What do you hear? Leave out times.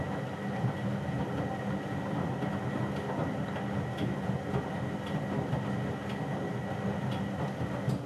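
Eudora Supernova 1002 front-loading washing machine tumbling a large sudsy load on its 60°C colour programme: a steady motor hum with scattered clicks as the laundry falls in the drum.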